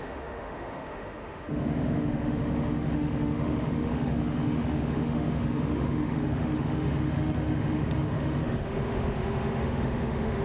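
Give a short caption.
Street traffic noise that swells as heavy vehicles pass.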